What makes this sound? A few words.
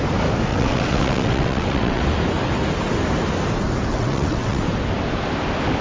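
ocean waves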